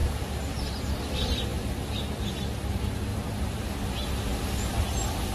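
Hummingbirds chirping: clusters of short, high chirps in the first half, and a few fainter, higher ticks about four and a half seconds in, over a steady low rumble.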